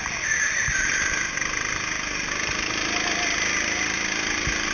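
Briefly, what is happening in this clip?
Go-kart engines running at race pace, their pitch rising and falling over and over as the karts accelerate and back off.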